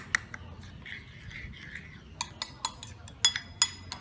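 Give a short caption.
Metal spoon stirring a garlic and chili dipping sauce in a ceramic bowl, clinking against the bowl.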